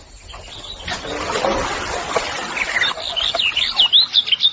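A small bird chirping in a quick run of short high chirps, starting a little past halfway, over quiet outdoor background noise.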